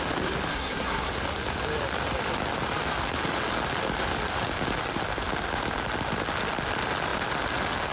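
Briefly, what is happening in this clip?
Heavy rain falling: a steady, dense hiss of rain with many small ticks of drops hitting surfaces.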